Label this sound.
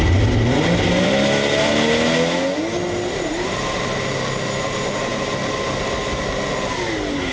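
car engine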